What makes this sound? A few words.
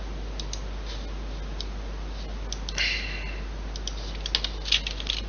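computer mouse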